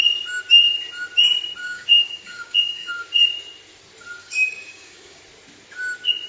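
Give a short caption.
Eastern rosella whistling.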